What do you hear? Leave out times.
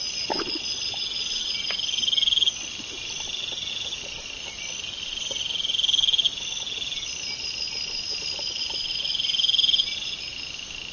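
Night insects chirping in a steady rhythm.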